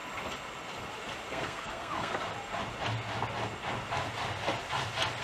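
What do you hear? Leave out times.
A 2 ft gauge narrow-gauge steam train running.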